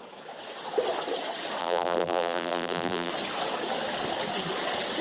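Water sloshing and splashing around someone wading through a deep pool in a narrow sandstone slot canyon. It starts quieter and builds over the first second or two, then holds steady.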